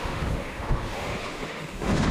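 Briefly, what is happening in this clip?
Mountain bike riding down a dirt trail: steady rushing noise of tyres on the ground and air past the bike.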